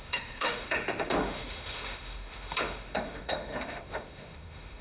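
Irregular metal clinks and knocks, about ten over a few seconds, from a tack-welded exhaust header pipe being test-fitted on a riding lawn mower.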